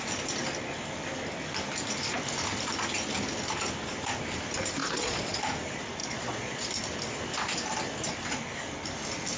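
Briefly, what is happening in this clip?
A large K'nex ball machine running: plastic balls rolling and knocking along K'nex tracks, over the clicking and ratcheting of its motor-driven ball lifts. Many sharp clicks and knocks come at uneven intervals.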